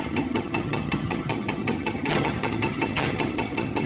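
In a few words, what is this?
engine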